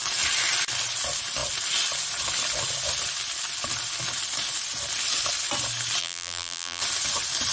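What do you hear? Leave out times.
Salmon pieces and skin frying in a nonstick pan, sizzling loudly and steadily, with wooden chopsticks clicking and scraping against the pan as they turn the pieces.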